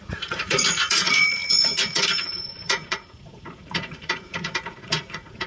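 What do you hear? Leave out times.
Steel parts and hand tools clanking and clicking metal on metal.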